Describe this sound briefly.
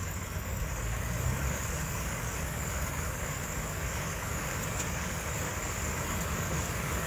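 Claas Crop Tiger 40 combine harvester running under load as it cuts and threshes dry maize.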